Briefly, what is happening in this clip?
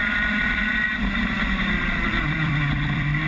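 Rotax Max 125cc two-stroke kart engine heard close up from onboard at racing speed.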